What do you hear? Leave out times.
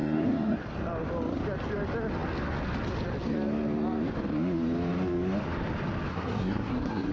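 Two-stroke enduro dirt bike ridden hard on a trail, its engine repeatedly revving up and dropping back as the rider works the throttle.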